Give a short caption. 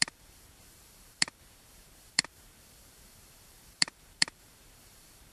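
Computer mouse button clicking.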